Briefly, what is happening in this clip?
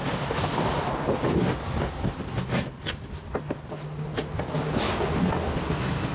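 Laminated board panels being handled and set down on a workbench: a string of knocks and clatters.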